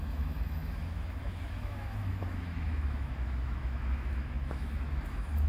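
Road traffic running past at a busy junction, with wind buffeting the microphone; the sound cuts out abruptly just before the end.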